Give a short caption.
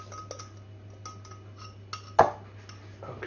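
Light clicks and taps of a plastic jug against a metal roasting tin as the last of the batter is poured out.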